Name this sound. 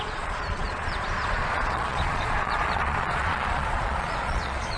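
outdoor ambience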